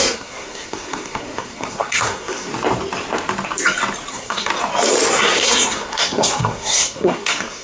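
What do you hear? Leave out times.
Close-up eating sounds of a purple frozen slush: a metal spoon scraping and clinking against a tall glass, with wet slurping and squelching as the icy jelly is sucked off the spoon, in irregular bursts.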